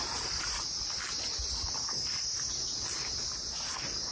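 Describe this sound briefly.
Crickets trilling steadily in a high, unbroken band, with occasional soft footsteps and faint rustles.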